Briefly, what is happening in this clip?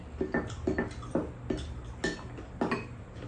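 Close-up eating sounds: slurping, chewing and lip smacks as kimchi stew is eaten.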